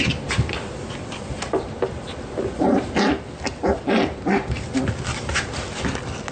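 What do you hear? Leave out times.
Seven-week-old Coton de Tulear puppies playing.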